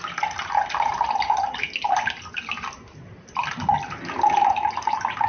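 Coconut milk trickling and splashing into a glass bowl as ground fresh coconut is wrung out hard in a cotton cloth. It comes in two stretches, with a brief pause about three seconds in.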